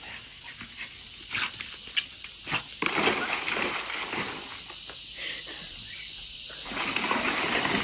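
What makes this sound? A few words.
dog splashing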